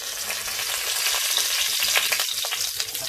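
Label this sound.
frying oil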